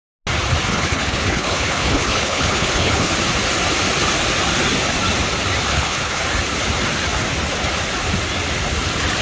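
Sea surf washing onto a beach as a steady rushing noise, with wind rumbling on the microphone. It starts suddenly just under half a second in, after a moment of silence.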